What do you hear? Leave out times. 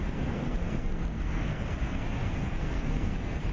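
Heavy typhoon rain pouring down steadily.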